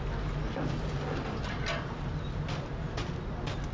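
Wire-mesh skimmer and chopsticks knocking against a stainless steel deep fryer as twisted doughnuts are scooped out of the hot oil. A handful of sharp clinks and taps, the loudest about a second in, over the steady sizzle of the frying oil.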